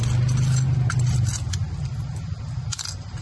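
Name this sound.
keys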